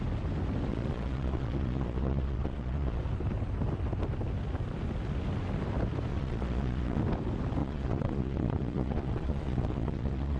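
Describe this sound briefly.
Wind buffeting the microphone over a steady low rumble from a moving vehicle on the road.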